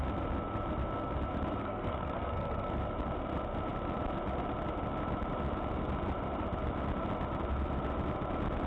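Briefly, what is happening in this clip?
An Avid Flyer's inverted Rotax 582 two-stroke engine and wooden three-blade propeller running, heard loud from inside the cockpit.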